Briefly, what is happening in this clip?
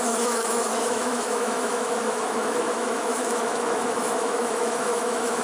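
Bees buzzing in a steady drone.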